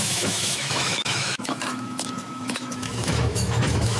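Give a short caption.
Metal-workshop noise.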